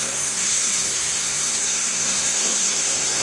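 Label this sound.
balancing machine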